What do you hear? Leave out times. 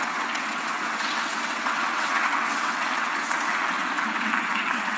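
Audience applauding.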